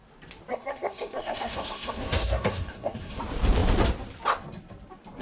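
A flock of chickens in a coop calling and clucking, with bursts of wing-flapping and scuffling as they crowd excitedly around scratch grain; the loudest flurry of flapping comes about three and a half seconds in.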